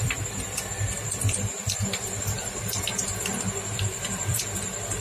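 Mustard and cumin seeds frying in hot oil in a steel pan: a low sizzle with scattered small pops and crackles.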